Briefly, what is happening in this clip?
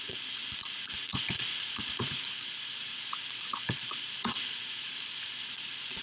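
Computer keyboard being typed on: irregular key clicks in short runs.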